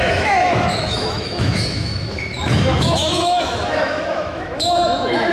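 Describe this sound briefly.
Basketball game in a school gym: a basketball bouncing on the hardwood court, short high squeaks and players, benches and spectators shouting and talking over each other, echoing in the large hall.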